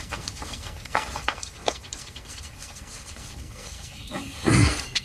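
Metal seal puller clicking and scraping in short irregular strokes against the transmission's rear tailshaft seal as the old seal is hooked and pried out. A brief louder, lower sound comes near the end.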